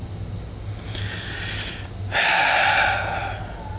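A man breathing out heavily in exasperation: a soft breath about a second in, then a louder, longer exhale that fades away after about a second.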